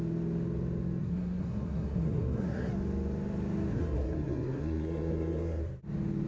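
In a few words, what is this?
truck engine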